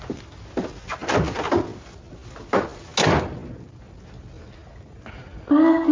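A few knocks and clicks, then a door shut firmly about three seconds in. Near the end comes a short, low-pitched sound.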